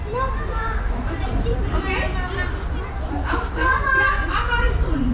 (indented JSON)
{
  "title": "duisburg, zechengelände, tunnelrutsche",
  "description": "tunnelrutsche zwischen den ehemaligen lagerbehältern auf dem duisburger zechengelände. donnernde metallresonanzen, fahrtwind, johlende und kreischende stimmen, ausrufe zweier türkischer jugendlicher\nsoundmap nrw\nsocial ambiences/ listen to the people - in & outdoor nearfield recordings",
  "latitude": "51.48",
  "longitude": "6.78",
  "altitude": "32",
  "timezone": "GMT+1"
}